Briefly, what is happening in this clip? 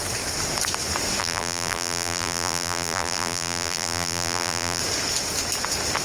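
Steady rain falling on leaves, with individual drops tapping.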